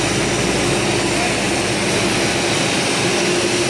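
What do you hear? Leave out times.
Aluminium rod continuous casting and rolling line running: a loud, steady mechanical drone with a constant hum and a hiss over it.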